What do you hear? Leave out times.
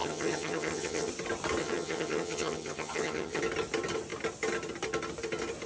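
Metal ladle stirring and scraping prawns around a hot wok, a fast run of clinks and scrapes over sizzling oil.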